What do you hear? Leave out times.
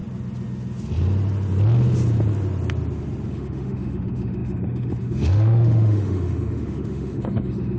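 1999 Chevrolet C1500 Silverado pickup running through a Gibson aftermarket exhaust with dual tips.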